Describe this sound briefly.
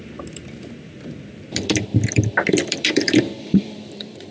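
Computer keyboard typing.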